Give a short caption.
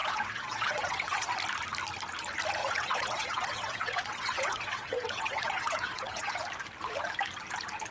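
Small creek trickling steadily, a dense patter of tiny splashes.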